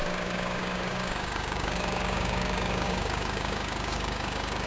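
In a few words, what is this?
SUV engine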